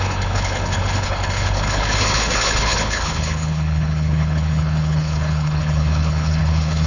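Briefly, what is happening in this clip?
Diesel engines of heavy equipment running, the sound changing abruptly with each cut.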